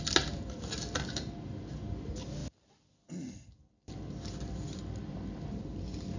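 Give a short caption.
Scattered light clicks and taps of a laptop motherboard and its plastic chassis being handled as the board is lifted out.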